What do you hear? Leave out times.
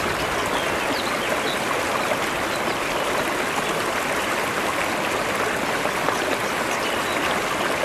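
Shallow mountain stream flowing over flat rock ledges: a steady, even rush of water.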